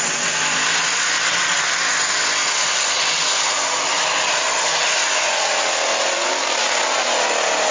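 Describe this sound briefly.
Open Super Stock pulling tractor's turbocharged diesel engine running at full power as it pulls a weight-transfer sled.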